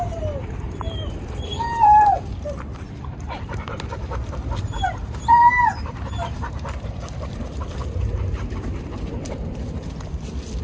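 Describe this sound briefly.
A dog whining in short, high calls that fall in pitch.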